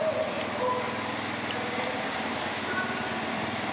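Garden tractor's small gasoline engine running steadily, not yet under load, as it waits to start a pull.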